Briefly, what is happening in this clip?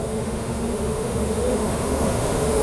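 Diesel engine of a 2018 Atlas 160W wheeled excavator running as the machine drives past.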